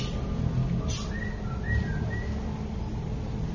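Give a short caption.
Hino coach's diesel engine idling with a steady low rumble, with small birds chirping in short calls throughout.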